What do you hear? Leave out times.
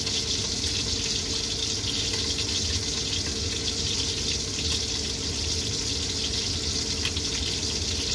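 A steady hiss like running water or a fan, unchanged throughout.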